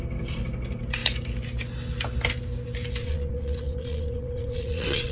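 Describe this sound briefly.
A few sharp clicks and light rustles of a small cosmetic box, a liquid eyeliner package, being handled.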